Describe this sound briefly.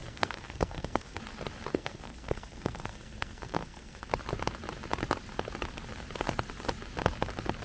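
Steady rain, with many irregular, sharp raindrop taps close by over a constant hiss.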